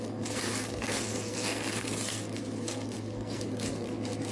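Clear plastic wrapping crinkling and rustling as it is worked and pulled off a new fishing rod.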